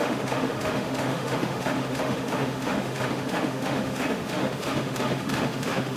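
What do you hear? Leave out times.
Burrell 7nhp single-crank compound steam traction engine running steadily under load, belt-driving a Marshall threshing machine: a fast, even mechanical beat over a steady hum.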